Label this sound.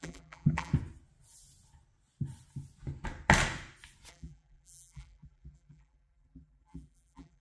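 pole saw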